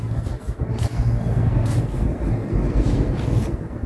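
Tarot cards being shuffled by hand: soft rustling and sliding of the cards with a few light clicks, over a low rumble.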